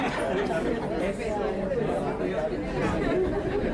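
Several people talking quietly over one another: low, indistinct chatter of a small audience in a room.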